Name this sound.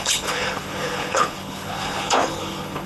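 ticking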